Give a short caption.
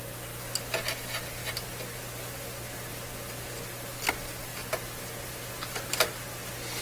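A few scattered light clicks and taps from handling a wire and small hand tools, over a steady low hum.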